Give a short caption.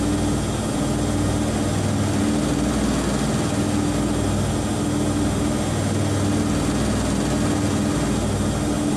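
Two front-loading washing machines, a Siemens Siwamat IQ 716 and a Bosch Aquasensor WFP3231, running side by side.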